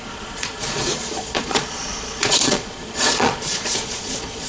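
A long cardboard toy box being handled and turned around on a table: scraping and rustling of cardboard with several short knocks, the loudest about three and a half seconds in.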